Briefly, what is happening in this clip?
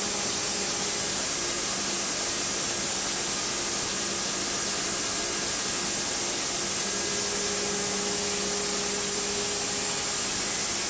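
Diaper and sanitary napkin production line machinery running steadily.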